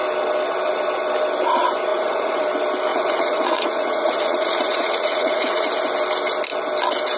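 A sheet of aluminium foil rustling and crinkling as it is spread and pressed down over a cooking pot, with a few sharp crackles near the end.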